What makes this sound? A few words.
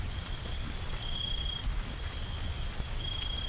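rain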